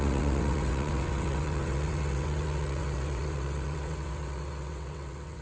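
Vallee Big Red portable band sawmill running as the saw head cuts along a log: a steady engine drone that gradually fades out.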